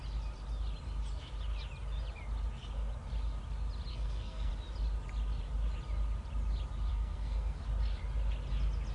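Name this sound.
birds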